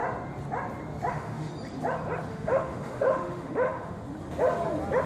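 South American sea lions barking, a run of about ten short calls coming roughly twice a second.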